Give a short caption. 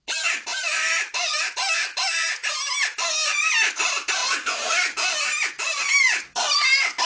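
Open-reed predator call, refitted with a new reed, blown to imitate a wounded rabbit's distress cry.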